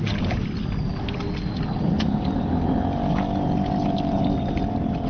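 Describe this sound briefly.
A small engine runs steadily with a low, even hum, and sharp clicks and ticks sound over it.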